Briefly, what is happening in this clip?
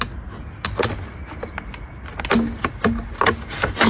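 Plastic recoil starter housing of a Sanli OHV 400 four-stroke mower engine being set back over the flywheel and pressed into place, giving sharp clicks and knocks in three clusters.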